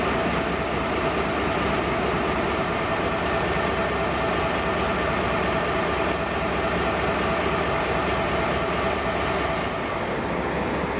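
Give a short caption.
JR DE10 diesel-hydraulic locomotive idling at a standstill, its V12 diesel engine running steadily.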